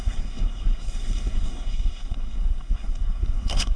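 Strong wind buffeting the microphone. Near the end comes a short, sharp clack: the Mamiya RB67's mirror flipping up out of the light path for mirror lock-up.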